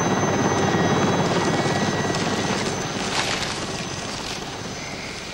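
An engine running with a fast, fluttering pulse, fading steadily over a few seconds.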